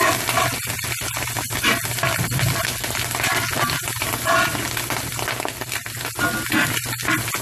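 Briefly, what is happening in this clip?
Eggs sizzling as they fry in an Ozark Trail cast iron skillet, with a spatula repeatedly scraping and tapping on the pan bottom as the eggs are chopped and turned.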